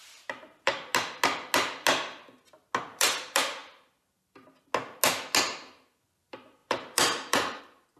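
Wooden mallet striking a wood block held against a walnut board, driving a glued dovetail joint home. Sharp knocks come in quick bursts of three to five blows, about three a second, with short pauses between bursts.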